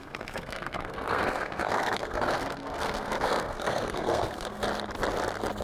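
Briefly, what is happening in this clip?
Greenhouse plastic sheeting crinkling and rustling as it is gathered and rolled up by hand, with many small crackles.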